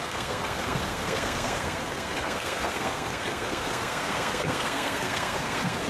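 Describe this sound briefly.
Choppy lagoon water lapping and splashing against a pontoon, swelling louder in a few surges.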